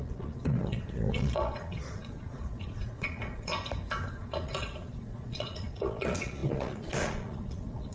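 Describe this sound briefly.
Bath water splashing and dripping in small, scattered sounds.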